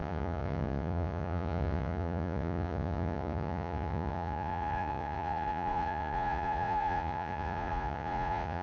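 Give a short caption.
Blizzard wind buffeting the microphone as a steady low rumble.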